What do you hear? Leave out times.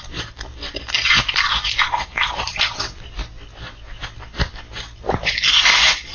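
A person biting and chewing pieces of pastel-coloured frozen ice, with many sharp crunches.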